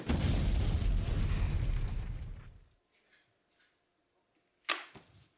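A balloon pricked with a pin bursts with a sharp bang, followed by a deep rumbling boom that dies away over about three seconds. Two more sharp hits come near the end.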